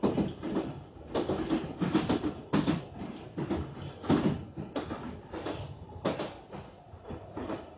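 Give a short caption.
A London Underground 1995 Stock train running along the track, heard from inside the carriage: a steady rumble with frequent, irregular sharp knocks and clatters.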